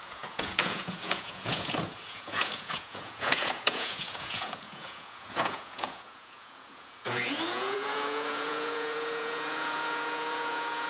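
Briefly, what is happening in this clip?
Plastic tote lid and a wood block handled with knocks and rattles.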